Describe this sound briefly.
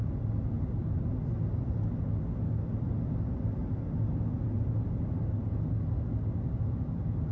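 Steady low rumble of jet engine and airflow noise inside the upper-deck cabin of an Airbus A380-841 with Rolls-Royce Trent 970 engines, holding level throughout.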